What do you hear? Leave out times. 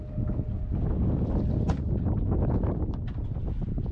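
Wind buffeting the microphone on an open boat at sea: a steady, uneven rumble.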